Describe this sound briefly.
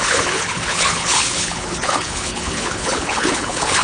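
Water trickling and sloshing in a plastic tub with a husky sitting in it, water spilling over the rim.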